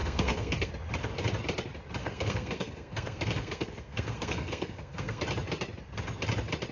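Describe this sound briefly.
A Long Island Rail Road diesel train sounds a series of short horn blasts over a low engine rumble as it approaches a grade crossing.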